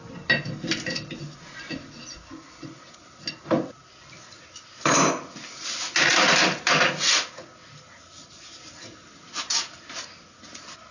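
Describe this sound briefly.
Metallic clinks and clatter of steel grinder parts and a hand tool being handled while a platen attachment is fitted onto a 2x72 belt grinder.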